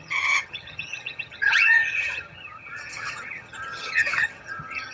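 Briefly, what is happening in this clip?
Chirps and short calls from several birds of a mixed flock, coming and going throughout.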